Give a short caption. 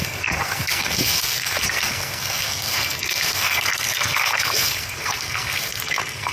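Hands and bare feet sloshing and splashing in shallow muddy water, in irregular short bursts, over a steady low rumble.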